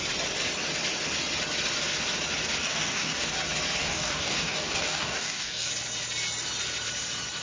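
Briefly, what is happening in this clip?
Yongpeng YP-5A-400 5-axis bridge stone cutter running, its saw blade cutting stone with a steady, harsh grinding hiss.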